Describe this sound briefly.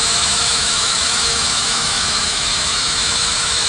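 Small toy quadcopter's four motors and propellers whirring in a steady high-pitched hum as it takes off and hovers, a test flight after one motor was replaced.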